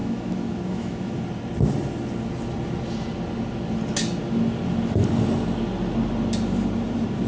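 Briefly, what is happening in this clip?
A needle working satin stitch through fabric stretched taut in an embroidery hoop: three sharp taps as the needle goes through the drum-tight cloth, the last the loudest, between short high rasps of white stranded cotton thread being drawn through. A faint steady hum underneath.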